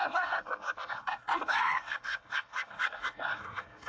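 High-pitched laughter: a rapid, continuous run of short 'ha' pulses, about six a second, which thins out near the end.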